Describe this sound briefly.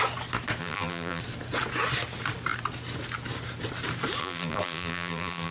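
Utility knife blade laid flat and scraped across a thick book board in a series of short strokes, shaving off the fibres raised around hand-drilled holes.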